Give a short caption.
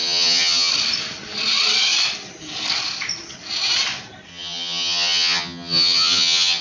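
Small electric drive motor and gears of a toy RC car whining as it is driven in short bursts, the pitch rising and falling as the motor speeds up and slows.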